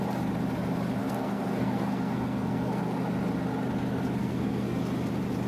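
John Deere D130 riding mower's V-twin engine running steadily below full throttle while the mower cuts grass.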